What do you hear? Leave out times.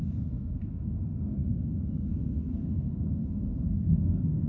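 Low rumble of an approaching Northern line 1995 Stock tube train coming through the tunnel, growing steadily louder.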